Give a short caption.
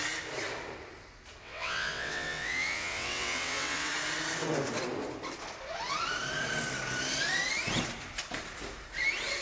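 HPI Savage SS radio-controlled monster truck's small nitro engine revving hard and dropping back over and over as the truck accelerates, jumps and turns, in a concrete underground car park. A few sharp knocks come between the revs.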